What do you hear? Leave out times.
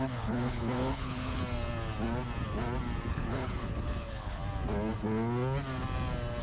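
Dirt bike engine revving up and falling back again and again while being ridden.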